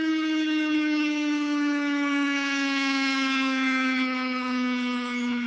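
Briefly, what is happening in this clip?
Federal Signal STH-10 electromechanical outdoor warning siren sounding a test.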